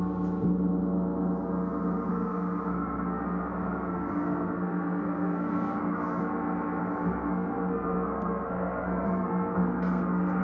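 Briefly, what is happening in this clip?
Gong played continuously: a dense ringing wash of many overlapping tones that holds steady in loudness, with a few faint light clicks now and then.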